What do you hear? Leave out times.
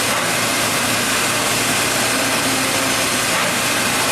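Weeke Optimat BP 100 CNC router running, a steady loud hiss and hum with faint ticks.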